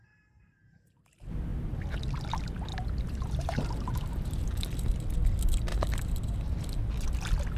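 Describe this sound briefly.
A rooster crowing faintly.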